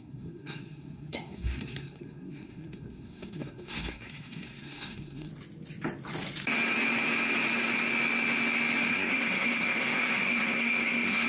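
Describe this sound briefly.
A few scattered clicks and knocks.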